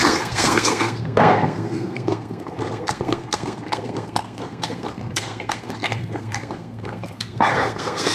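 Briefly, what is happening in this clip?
Close-miked eating of a spicy sauced sheep's head by hand: wet sucking and slurping at the meat and fingers.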